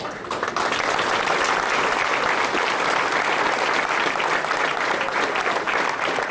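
Audience applauding: many hands clapping, swelling up over the first second and then holding steady.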